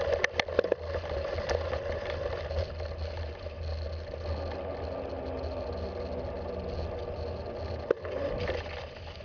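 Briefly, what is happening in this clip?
Wheels rolling over concrete pavement, heard through a camera mounted on the moving ride: a steady rolling rumble with scraping and rattling.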